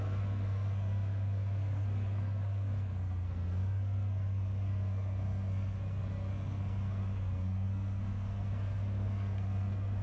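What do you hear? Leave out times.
Diesel engines of heavy earthmoving machines, a crawler bulldozer and an excavator, running at work with a steady low drone.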